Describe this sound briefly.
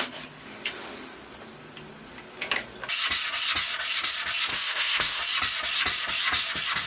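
Sandpaper being handled and clamped into a hand sanding block.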